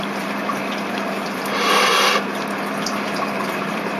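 Steady low background hiss with a faint hum, and a soft rushing hiss that swells for under a second about two seconds in.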